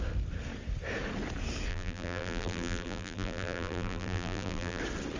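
Mountain bike rolling over a dirt forest trail: steady tyre and bike rattle noise with a low rumble and scattered small knocks.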